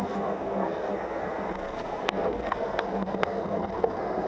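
Wind buffeting the microphone and water rushing past the hull of an ocean-racing sailboat driving through heavy seas at 15 to 20 knots, with a steady low hum underneath. A few sharp ticks come about halfway through.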